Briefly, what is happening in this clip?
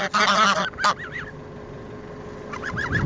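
A small flock of domestic geese honking in short bursts.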